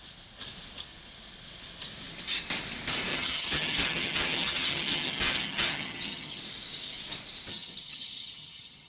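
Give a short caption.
ČD class 751 diesel locomotive 751 338-5 running light past at close range, its six-cylinder ČKD diesel engine running.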